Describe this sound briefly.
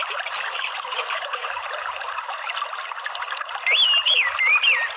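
Orange-headed thrush (anis merah) singing in bursts of quick, varied whistled phrases with short pauses between, over a steady sound of running water.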